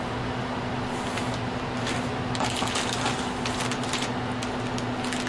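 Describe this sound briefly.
Clear plastic bags of plastic model-kit sprues crinkling and clicking as they are picked up and handled, in a few short bursts, over a steady hum.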